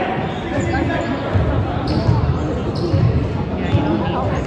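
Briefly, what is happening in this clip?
A basketball being dribbled and bouncing on a gym's hardwood floor during a game, with players' and spectators' voices calling out, all echoing in a large hall.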